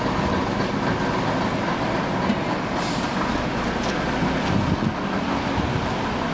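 Diesel engine of a Southend Transport coach running as the coach pulls away and drives off, with tyre hiss on the wet road.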